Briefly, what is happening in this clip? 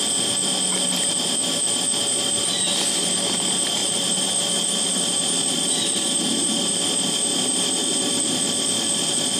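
Steady outdoor background of continuous high-pitched trilling, typical of a late-summer insect chorus.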